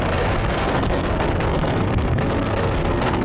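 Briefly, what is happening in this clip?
MZ TS 125's single-cylinder two-stroke engine running at road speed, heavily masked by loud, steady wind rush on the microphone.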